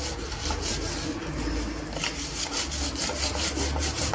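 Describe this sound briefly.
Soft sesame cookie dough being rubbed hard down the coarse side of a metal box grater, in a quick, even rhythm of short rasping strokes.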